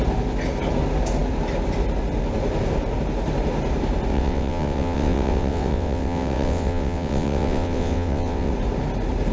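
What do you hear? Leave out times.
Chicago CTA Orange Line rapid-transit train running along the track, heard from inside the car: a steady, low rumble of wheels on rail.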